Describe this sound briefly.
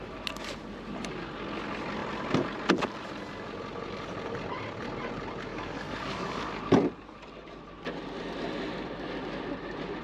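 Tow truck engine running steadily.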